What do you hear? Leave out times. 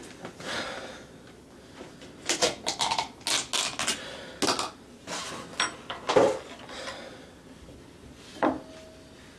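Spoons clinking and scraping against cereal bowls, and a plastic tub being handled and set down, in irregular knocks and clatters.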